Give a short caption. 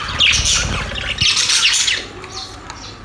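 A flock of budgerigars chattering, with many birds warbling and chirping at once. The chatter comes in long stretches broken by a few brief lulls.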